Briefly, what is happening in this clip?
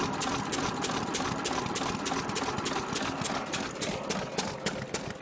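A 7 hp Economy hit-and-miss engine, a single-cylinder stationary gas engine, running with a fast, even rhythm of strokes.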